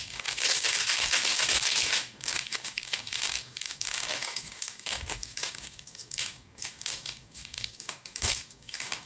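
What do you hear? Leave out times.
The plastic wrapper of a Milky Way chocolate bar being crinkled and torn open by hand: an uneven, continuous rustling and crackling.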